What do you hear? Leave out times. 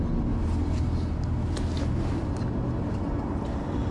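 A steady low rumble, with a few sharp knocks and clicks of boards and tools being handled.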